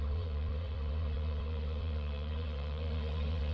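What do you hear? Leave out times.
Heavy diesel truck engine running under load, its deep drone growing steadily louder as it draws nearer.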